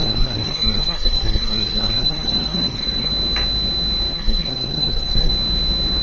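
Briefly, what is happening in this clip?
Steady background hum and hiss with a constant high-pitched whine, typical of electrical noise picked up by a recording setup.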